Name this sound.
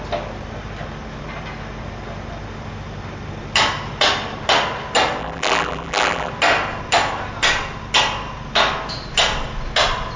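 hammer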